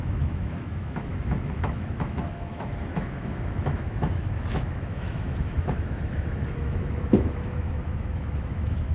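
Light metallic knocks and clicks from the underside of a Cadillac as its exhaust pipe and the parts around it are handled from below, with two sharper knocks late on, over a steady low rumble.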